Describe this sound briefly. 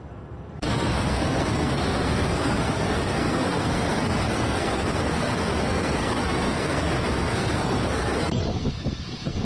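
Typhoon wind and rain noise, heavy wind on the microphone, in several clips that change abruptly.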